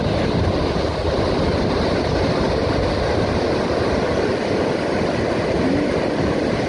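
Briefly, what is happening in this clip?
Steady roar of ocean surf breaking on the beach, mixed with wind rumbling on the microphone.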